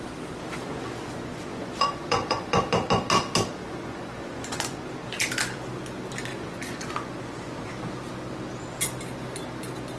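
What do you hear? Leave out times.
Metal spoon clinking against a ceramic bowl.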